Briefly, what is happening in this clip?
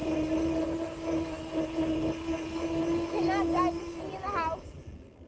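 Electric motor of a battery-powered ride-on vehicle whining at a steady pitch over rumbling wheel and wind noise while driving.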